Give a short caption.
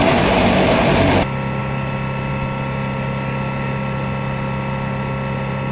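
Super Guppy's turboprop engines running loud and steady with propellers turning, a steady whine over the noise.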